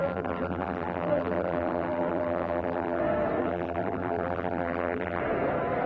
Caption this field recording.
From this spot, one can see across the old city of Fès, or Fès Bali, and hear all the sounds emanating from the city. This recording was made during the afternoon adhan, where the voices from many mosques mix with the natural sounds.